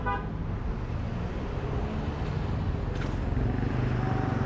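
Road traffic heard from a moving bicycle: cars and a motorcycle passing close by over a steady low rumble that grows louder near the end. A short pitched tone sounds right at the start, and a sharp click comes about three seconds in.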